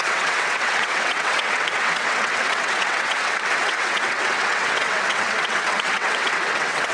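Audience applauding steadily: dense, even clapping that keeps going without a break.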